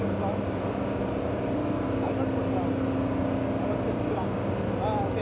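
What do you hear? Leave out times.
Air-conditioning machinery running with a steady, unchanging hum and low drone.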